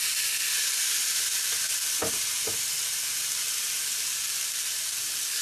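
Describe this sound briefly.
Raw turkey cutlets sizzling on the hot ribbed plates of an OptiGrill contact grill. The sizzle is a steady hiss.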